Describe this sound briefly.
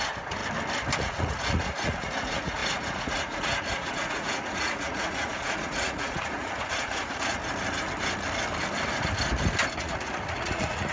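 Heavy trucks' diesel engines running steadily, with a few sharp knocks over the top.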